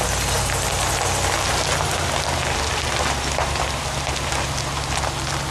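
Pickup truck with a slide-in camper driving slowly on a gravel road: a steady low engine hum with crunching, popping gravel under the tyres, and one sharper pop about three and a half seconds in.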